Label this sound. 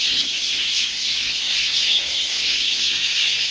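bird chorus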